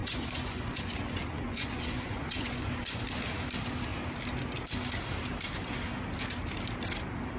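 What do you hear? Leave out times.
Steady hum of the blowers that keep an air-supported sports dome inflated.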